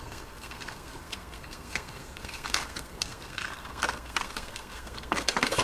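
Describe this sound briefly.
Paper banknotes being handled and stuffed into binder envelopes: rustling and crinkling with many small irregular clicks and taps.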